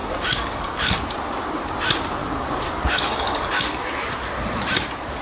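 Airsoft guns firing single shots, sharp snapping clicks at irregular spacing about once or twice a second, over a steady background hiss.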